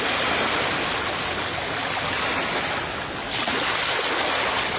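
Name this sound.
boat wake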